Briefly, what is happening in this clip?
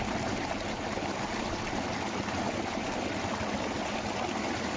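Fast-flowing forest creek, a steady babbling rush of water.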